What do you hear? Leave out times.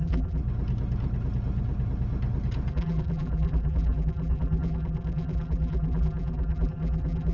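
Excavator engine running steadily at a constant speed, with several short hissing bursts over it.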